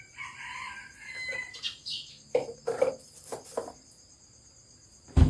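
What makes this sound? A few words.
rooster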